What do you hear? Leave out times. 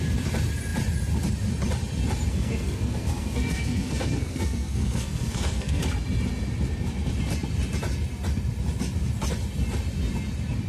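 Passenger coaches of an express train running past close at speed, the wheels clattering and clicking over the rail joints.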